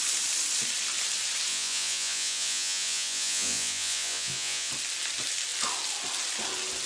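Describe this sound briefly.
Vegetable hash frying in duck fat in a pan, a steady sizzle, with a few faint knocks.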